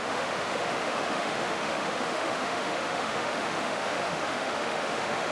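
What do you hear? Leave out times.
Shallow river rushing over rocks, a steady even rush of water.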